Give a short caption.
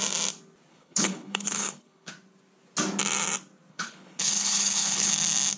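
Wire-feed (MIG-type) welder arc crackling and sizzling in a series of short tack-weld bursts.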